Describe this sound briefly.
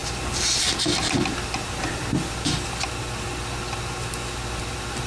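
Plastic Lego bricks clicking and rubbing together as they are handled and pressed into place, faint.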